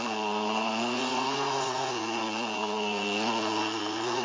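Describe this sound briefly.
Small engine of a child's mini motorbike running hard, its revs rising and falling over and over as it is throttled. A steady high-pitched whine runs under the engine note.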